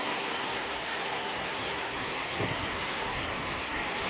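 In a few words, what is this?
ocean waves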